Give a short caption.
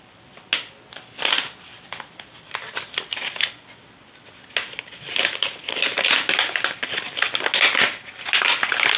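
Plastic bags and paper pouches crinkling and rustling in irregular bursts as they are handled and packed.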